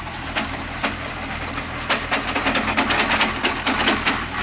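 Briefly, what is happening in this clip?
Tractor engine running steadily under load while a tractor-mounted chain trencher cuts through stony soil, its digging chain grinding and clattering.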